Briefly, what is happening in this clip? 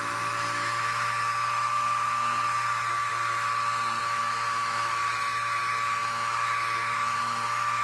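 Pneumatic random orbital sander running at speed with a steady high whine as it sands the sealer coat on wood before varnishing.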